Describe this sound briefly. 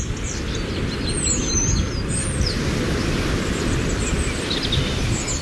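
Birds chirping and calling now and then over a steady wash of water.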